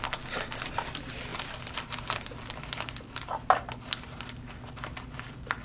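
Plastic snack bags of sunflower seeds being handled and crinkled, many small irregular crackles of the packaging.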